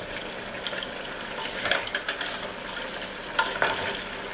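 Wooden spoon stirring and folding egg noodles into a pot of simmering oxtail stew: wet scrapes and soft knocks over the steady hiss of the cooking pot, with bunches of strokes about two seconds in and again towards the end.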